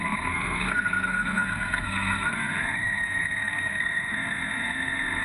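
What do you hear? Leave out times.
Motorcycle engine running while riding, its pitch rising and falling several times with throttle and gear changes.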